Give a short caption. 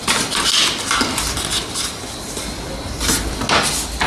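A sheet of A4 paper being folded by hand: irregular rustling and sliding, with short sharp swipes as fingers press the creases flat.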